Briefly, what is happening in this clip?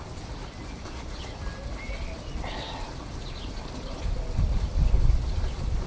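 Steady background hiss of an outdoor recording with faint, scattered bird chirps.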